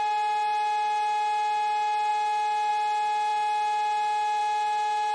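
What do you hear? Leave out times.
Fire station alarm siren winding up.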